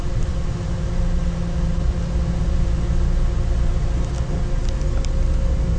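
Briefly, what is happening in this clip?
Inside the carriage of a CAF Class 4000 diesel multiple unit under way: the underfloor diesel engine drones under power.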